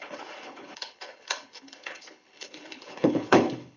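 Light clicking and tapping on a laptop keyboard, then a few louder handling knocks about three seconds in.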